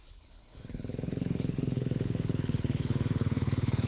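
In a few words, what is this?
dirt bike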